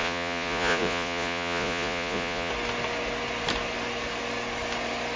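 Light clicks and taps of multimeter test probes being placed against a removed space-heater element, over a steady electrical hum.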